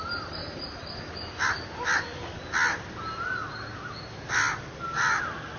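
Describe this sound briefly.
Crows cawing over and over, short harsh calls in runs of two to five, with a few fainter whistled calls from other birds in between.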